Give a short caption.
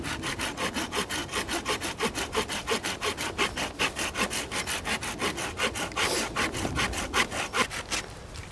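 Folding hand saw cutting through a wooden branch in quick, even back-and-forth strokes.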